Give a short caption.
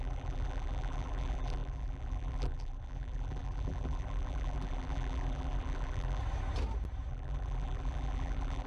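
Heavy diesel engine idling steadily with a low rumble, with a few sharp clicks.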